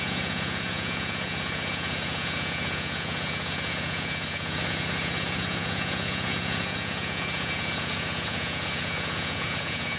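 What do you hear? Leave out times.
Band sawmill running steadily while ripping boards.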